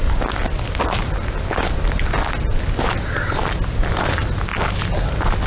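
Footsteps of a person walking outdoors, a steady pace of roughly two steps a second.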